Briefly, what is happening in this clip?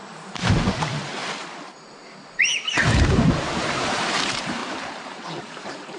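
People jumping off a platform into a river pool.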